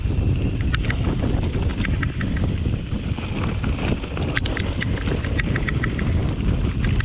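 Wind buffeting the microphone over the rumble of mountain bike tyres on a rough, rocky dirt trail, with scattered light clicks and rattles from the bike.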